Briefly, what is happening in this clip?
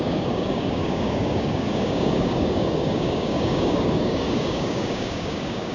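Ocean surf breaking and washing up the sand, with wind on the microphone.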